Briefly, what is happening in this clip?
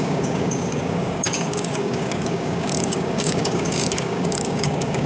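Ratchet wrench clicking as it turns a rocker-arm adjusting nut on a Corvair flat-six's cylinder head, setting valve lash.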